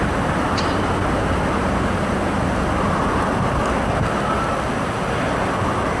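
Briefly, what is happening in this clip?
Steady low hum of a running vehicle engine under an even outdoor background noise.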